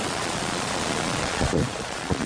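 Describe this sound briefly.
Heavy rain and fast-flowing floodwater rushing across a flooded parking lot: a steady, loud rushing hiss.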